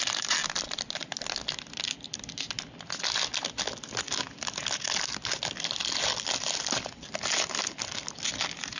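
Plastic wrappers crinkling and tearing as a Panini Mosaic cello pack and the card packs inside it are ripped open: a dense, continuous run of crackles.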